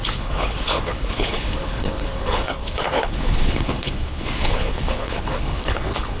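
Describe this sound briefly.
Close-miked mouth sounds of a person chewing a soft pastry: a run of wet clicks and smacks.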